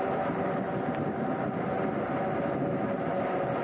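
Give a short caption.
Steady street traffic and road noise heard while riding a bicycle along a city road.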